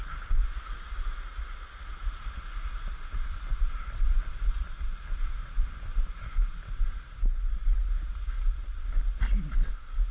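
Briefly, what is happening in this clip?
Running footsteps as low, heavy thuds, first uneven over stream stones.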